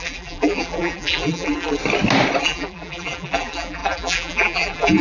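Person chewing a mouthful of pie: faint wet mouth clicks, with one sharper click about two seconds in. A brief hummed 'mm' from the eater near the end.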